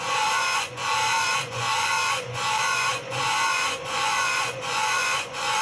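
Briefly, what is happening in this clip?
Bench grinder motor running with a steady hum.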